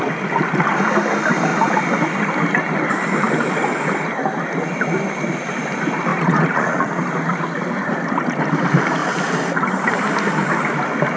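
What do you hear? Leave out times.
Underwater sound of a scuba dive, picked up by a camera in its housing.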